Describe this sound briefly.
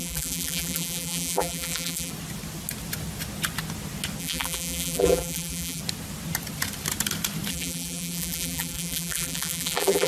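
Utility-knife blade carving a hard bar of laurel oil soap: scattered crisp cracks and scrapes as shavings and chunks break off, with quiet gaps between cuts.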